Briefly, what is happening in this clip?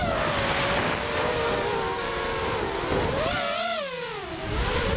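Electric motors and propellers of a 210-size FPV racing quadcopter whining, the pitch rising and falling with the throttle, over wind rush on its onboard camera's microphone.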